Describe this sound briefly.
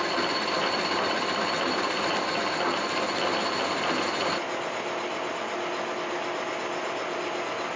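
Kearney & Trecker Milwaukee Model H horizontal milling machine running, its face mill taking a roughly 100-thousandths facing cut across bronze bearing castings, with a steady gear whine under the chatter of the cut.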